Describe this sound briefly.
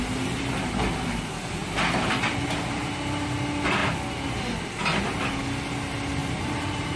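Diesel engine of a crawler excavator running, with a pitch that rises and falls now and then, and scattered short clicks.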